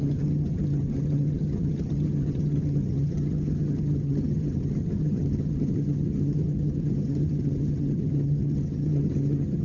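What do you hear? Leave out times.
Airbus A320-200 cabin noise during the takeoff run and climb-out: the jet engines at takeoff thrust make a loud, steady low rumble, heard from inside the cabin by a window.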